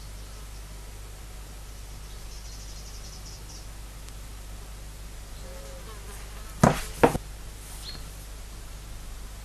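A faint, steady low hum, with two sharp little clicks about half a second apart a little past six and a half seconds in, as fine metal tweezers handle a small photo-etched brass part.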